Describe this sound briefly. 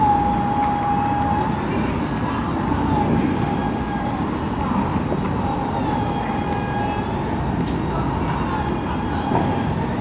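Town-centre pedestrian street ambience.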